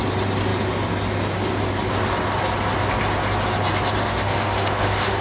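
Paintbrush scratching across sketchbook paper in quick, short dry-brush strokes, a rapid, even run of scratches, over a steady low hum.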